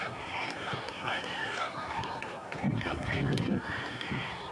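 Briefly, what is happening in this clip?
High-pitched young voices of players and spectators calling out and cheering at a softball game, overlapping throughout.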